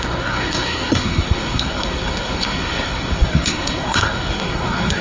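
Plastic LELE building bricks clicking as they are pressed and fitted together by hand: a few scattered sharp clicks, the loudest about four seconds in.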